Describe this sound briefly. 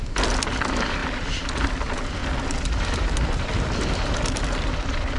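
Mountain bike descending a rough dirt and rock trail: heavy wind rumble on the camera microphone, with the tyres crunching over dirt and rocks and the bike rattling and knocking over bumps.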